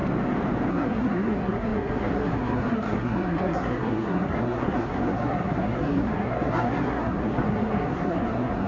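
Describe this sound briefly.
Steady drone of commercial kitchen ventilation and equipment: a constant rush with a faint, steady high whine running under it, and a few faint clicks.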